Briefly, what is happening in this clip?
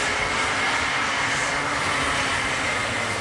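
A pack of racing kart engines running at high revs, many overlapping pitches rising and falling as the karts race.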